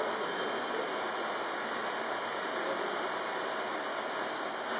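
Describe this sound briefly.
Steady rushing hiss with no clear beat as the 1878 Godard & Massey compound rotative beam engine turns over.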